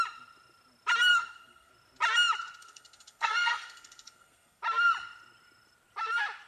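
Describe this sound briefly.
Rufescent tiger heron giving a long series of calls.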